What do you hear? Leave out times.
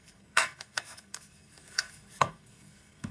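A clear acrylic stamp block tapped rapidly on a plastic-cased ink pad to ink the stamp.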